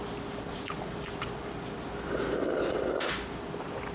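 Soup being slurped from a yellow metal bowl held up to the mouth. Two small clicks come about a second in, then one loud slurp lasting about a second.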